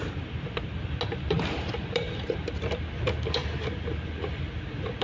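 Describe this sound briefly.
Irregular light clicks and knocks of hard plastic and a small wire connector being handled as the pump wiring is fitted to a plastic fuel pump module.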